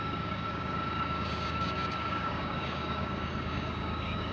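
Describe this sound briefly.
Diesel-electric freight locomotives of a heavy coal train working hard at low speed up a mountain grade: a steady low engine drone with a constant high-pitched whine above it.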